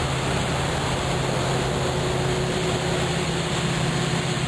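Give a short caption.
A consist of Union Pacific diesel locomotives, led by SD70ACe UP 1989, runs steadily as it approaches.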